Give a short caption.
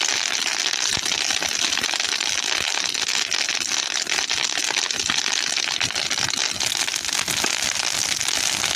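A heap of cut twigs and leafy branches burning, with a dense, continuous crackling and popping as the fire takes hold through the pile.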